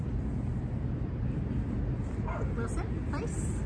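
A dog whimpering and yipping in a few short, high, wavering calls about two and a half seconds in, over a steady low rumble.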